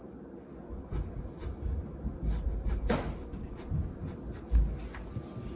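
Wooden pencil scratching on paper in short strokes while drawing, with soft low bumps against the tabletop; the loudest bump comes near four and a half seconds in.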